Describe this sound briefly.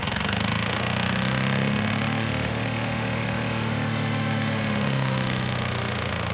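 Half-scale Caterpillar 2U crawler's engine running steadily.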